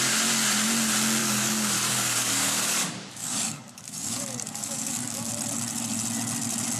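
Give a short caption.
Multi-engine modified pulling tractor, its supercharged V8s run hard as it pulls down the track.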